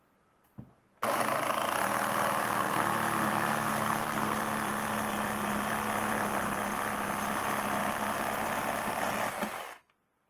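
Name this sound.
reciprocating saw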